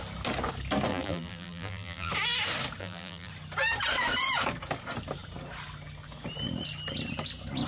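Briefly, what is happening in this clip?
Water splashing and pouring amid scattered clicks and knocks of handling, with a bird chirping a few times.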